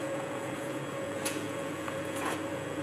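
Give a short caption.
Checkweigher conveyor belt motors running with a steady hum, with a couple of faint ticks.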